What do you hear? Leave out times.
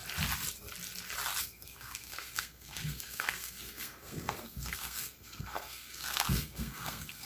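A gloved hand mixing minced pork and shrimp filling in a bowl: faint, irregular squishing and rustling.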